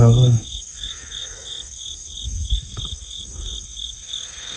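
Crickets chirping in an even rhythm, about three short high chirps a second, over a steady high insect hiss.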